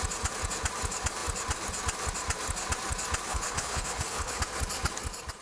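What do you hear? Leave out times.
Steam engine of a home-built steam motorcycle running steadily.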